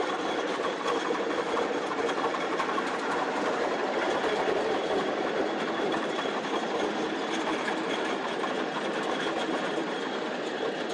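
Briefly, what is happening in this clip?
Fortschritt E512 combine harvester running with its threshing and separating gear turning.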